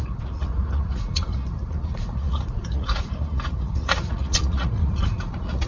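Close chewing of a mouthful of Chinese takeout (beef, broccoli and fried rice), with scattered irregular wet clicks and smacks over a low steady hum.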